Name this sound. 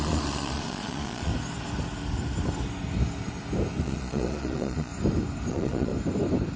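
tractor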